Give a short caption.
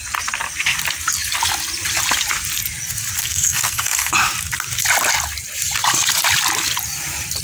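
Splashing in shallow muddy water, with irregular rustling, scuffing and clattering as a struggling waterbird is caught and handled against sticks and dry reeds.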